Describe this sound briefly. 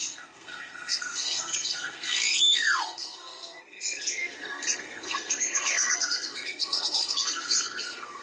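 Many caged pet birds chirping and squawking at once, a dense, unbroken chorus of short calls and sharp squawks from several birds together.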